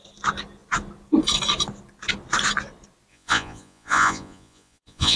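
Eating sounds from a meal of rice and mutton curry: about eight short, irregular wet smacks and clicks spread over a few seconds.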